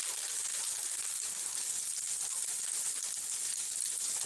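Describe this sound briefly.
Butter sizzling in a hot skillet on a wood cook stove.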